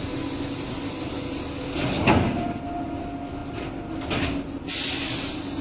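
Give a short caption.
Pneumatic vacuum suction loader for a plywood sanding machine cycling.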